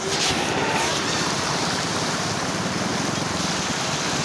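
Swollen river in spate, brown floodwater rushing steadily past and over a low concrete causeway. A brief knock sounds about half a second in.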